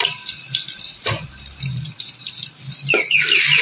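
Raw chicken pieces dropped by hand into ghee in a clay cooking pot: soft wet plops and drips with a few sharper knocks, the sharpest about three seconds in, followed by a quick run of short squeaks as a spoon moves in the pot.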